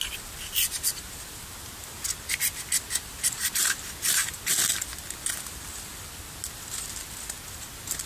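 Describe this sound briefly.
Ferro rod struck with a scraper over tinder in a small camp stove: a series of short, sharp metallic scrapes.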